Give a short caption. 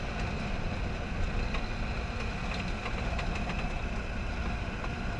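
Open off-road buggy driving at speed on a dirt track: its engine running steadily under a constant rumble, with occasional short knocks and rattles from the vehicle.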